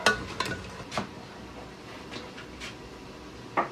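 A steel ladle clinking against an aluminium cooking pot several times during stirring, in short sharp knocks a second or so apart.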